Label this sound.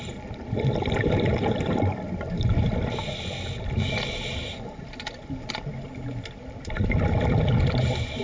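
scuba bubbles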